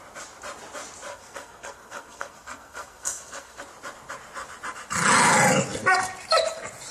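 Red-nosed pit bull panting quickly, about four breaths a second, while licking and gnawing a clay brick. About five seconds in comes a sudden loud noisy burst lasting under a second, followed by a few short pitched sounds.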